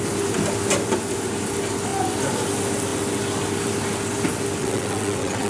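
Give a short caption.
Dosa batter sizzling steadily on a hot flat griddle as it cooks, with a few short knocks and scrapes of the cook's utensils. A steady hum runs underneath.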